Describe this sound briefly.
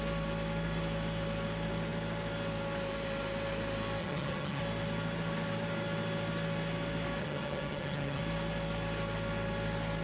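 Compact tractor engine running steadily at a constant speed, a hum with a steady whine on top that holds the same pitch throughout.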